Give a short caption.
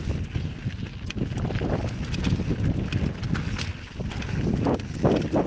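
Mountain bike ridden over sandstone slickrock and dirt singletrack: the tyres rumble over the rock, with frequent knocks and rattles from the bike as it hits bumps, and some wind on the microphone.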